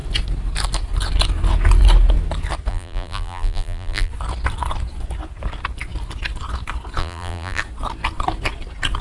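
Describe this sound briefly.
Close-miked mouth sounds of a person eating rice, fried salted fish, prawns and leunca by hand: wet chewing with many irregular crunches and clicks.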